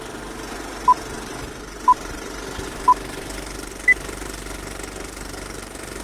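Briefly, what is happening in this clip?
Old-film countdown-leader effect.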